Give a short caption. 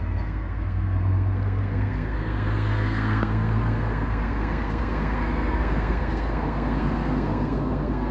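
Steady motor-vehicle rumble and traffic noise.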